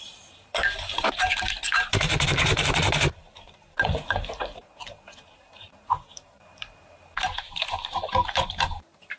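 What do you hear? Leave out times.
Close-miked food-preparation sounds in short separate bursts.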